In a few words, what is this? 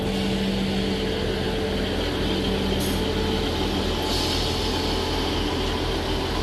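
diesel train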